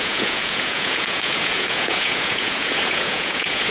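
Steady rain falling on woodland, with a few close, scattered raindrop hits.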